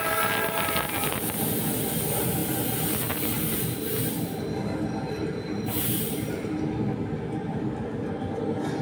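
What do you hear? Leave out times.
Soundtrack of a first-person roller-coaster ride film played loud through cinema speakers: a steady rumble and clatter of coaster cars running on the rails, with some wheel squeal.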